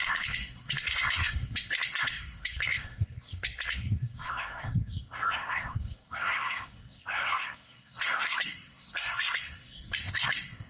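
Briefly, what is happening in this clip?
A chorus of many caged male quails calling together: short, sharp repeated calls overlapping into a dense, unbroken stream.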